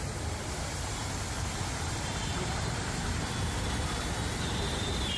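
A three-piston high-pressure washing pump driven by a 1.5 HP motor runs steadily, its jet of water hissing from the hose nozzle, with street traffic mixed in. A vehicle horn sounds near the end.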